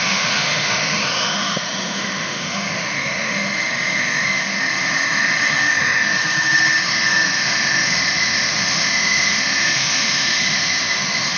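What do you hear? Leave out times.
Airbus A320 jet engines at taxi power: a steady whine over a rushing hiss.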